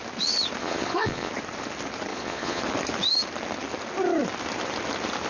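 Heavy rain falling on a tarpaulin tent, a steady hiss, with a few short high chirps and a brief falling call about four seconds in.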